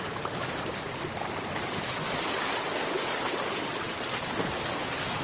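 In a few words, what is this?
floodwater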